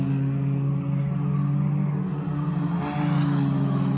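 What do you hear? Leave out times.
Engines of several small stock race cars running at speed around a short paved oval. The engine note swells and fades repeatedly as cars pass close by.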